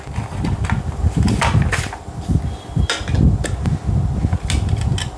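Hands handling a white plastic electrical switch box and its wiring: several sharp clicks and knocks of plastic over a constant low rumble.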